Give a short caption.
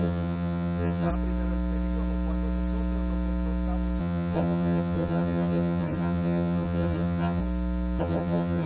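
Loud, steady electrical mains hum with a stack of overtones, with a man's voice speaking faintly underneath it.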